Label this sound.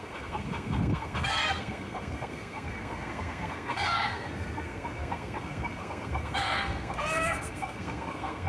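rooster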